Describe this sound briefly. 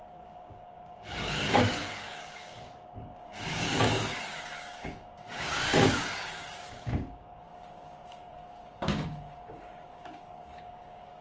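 Handheld electric drill backing the mounting screws out of a 12-inch speaker's frame in a wooden cabinet: eight short runs, each spinning up and winding down. A few light knocks come between the later runs and after them.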